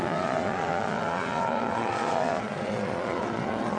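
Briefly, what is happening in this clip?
Dirt-track stock car engine running hard as the car laps the oval, its pitch rising and falling with throttle down the straights and through the corners.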